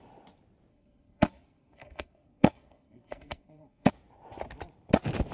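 Paintball marker firing four single shots, each a sharp pop, roughly a second or so apart.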